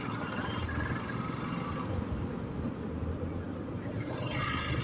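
Motorcycle with a stock exhaust running at a steady cruise, its low engine rumble mixed with wind and road noise.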